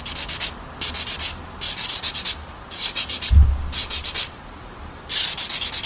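A sanding stick scratching along the centre seam line of a clear plastic model canopy to sand the seam away. It comes in short bursts of quick back-and-forth strokes, about one burst a second, with a soft low bump about halfway through.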